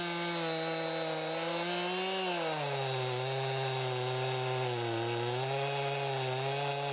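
Two-stroke chainsaw cutting at full throttle through a dried red oak log. About two and a half seconds in, its engine note drops as the chain bites deeper under load, then holds steady.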